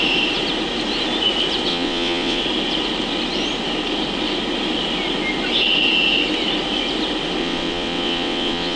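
Wetland ambience of birds calling: scattered short chirps and calls over a steady high-pitched background chorus, with two louder trills, one at the start and one about five and a half seconds in.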